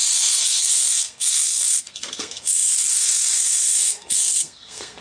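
Aerosol spray can being sprayed onto a gearbox housing part, hissing in four bursts, two long and two short.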